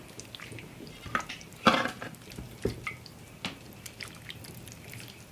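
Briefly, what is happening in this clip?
Scattered clinks, scrapes and taps of pie-making: a metal spoon against a stoneware pie dish and a tin pastry cutter.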